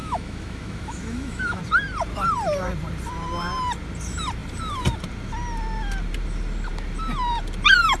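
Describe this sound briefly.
Wirehaired dachshund whining and yipping with excitement at nearing home.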